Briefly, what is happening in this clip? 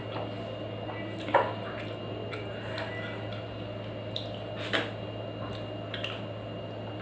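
Fingers mixing and scooping rice on a stainless steel plate, with a few sharp clinks of fingers and food against the metal scattered through, over a steady background hum.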